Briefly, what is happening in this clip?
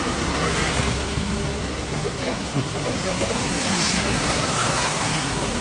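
Light road traffic: motor vehicles passing one at a time, each a swell of engine and tyre noise, about five passes.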